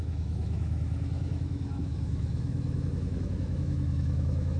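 Vehicle engine running steadily under way, a low drone with rapid firing pulses, getting a little louder near the end.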